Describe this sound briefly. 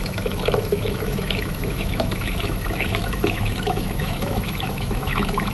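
Tuak, Dayak rice wine, poured from a bottle into a ceramic bowl: a steady splashing pour with many small crackling splashes.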